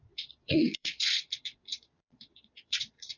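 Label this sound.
beads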